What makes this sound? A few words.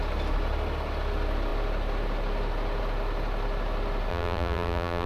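truck engine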